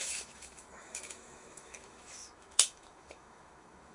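Handling noises from a knife and a measuring tool on a tabletop: a short rustle at the start, a few light clicks, and one sharp click just before three seconds in.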